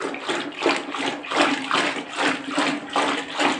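A churning rod whipping curd into buttermilk in a steel vessel: rhythmic sloshing and splashing that starts about half a second in, surging two to three times a second as the rod is twirled back and forth.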